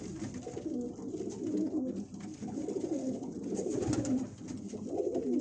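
Several domestic pigeons cooing, their wavering calls overlapping. There is a brief rustle about three and a half seconds in.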